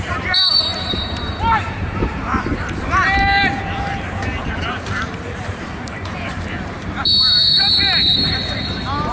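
A referee's whistle blown twice, each a shrill steady blast of about a second, one shortly after the start and one near the end. Players and sideline spectators shout between the blasts.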